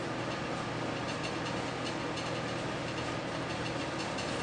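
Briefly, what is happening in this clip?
A steady mechanical hum.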